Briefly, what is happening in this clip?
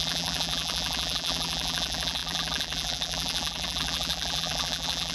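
Small motor vehicle's engine running steadily and loudly, heard close from on board as the vehicle moves.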